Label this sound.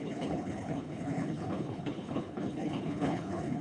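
railroad crossing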